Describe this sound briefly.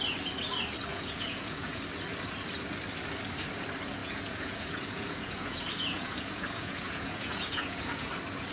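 Steady chorus of insects trilling in a fast, even pulse, high-pitched and continuous, with a few faint short chirps now and then.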